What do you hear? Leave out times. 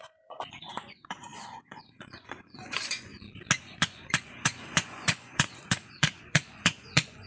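A charcoal forge fire under a forced air blast.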